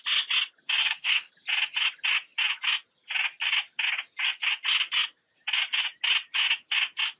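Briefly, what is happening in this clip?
Chào chảo bulbul distress calls used as a trapping lure.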